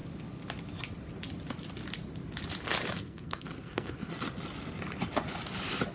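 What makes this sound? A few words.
tissue paper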